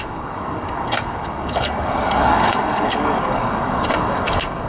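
Vintage 1950s View-Master clicking as its reel is advanced, about seven sharp clicks at uneven intervals, over steady street traffic. A vehicle passes about two to three seconds in.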